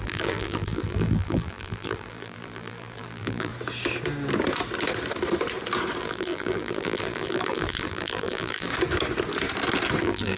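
Clear plastic packaging crackling and crinkling as it is handled and pulled away from a toy figure, in a dense run of irregular small clicks and rustles.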